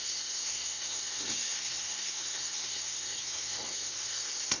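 Chopped tomatoes and onions sizzling in hot oil in an aluminium kadai, a steady hiss while they sauté. A single sharp click sounds near the end, and the sound drops briefly after it.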